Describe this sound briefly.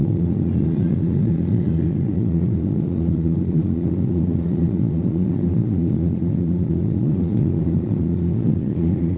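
Jet airliner heard from inside the passenger cabin during the climb just after take-off: the engines and airflow make a loud, steady, low drone.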